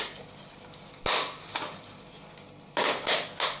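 Handling of a round magnetic action-camera mount: one sharp click a little over a second in, then a few lighter clicks and rattles near the end.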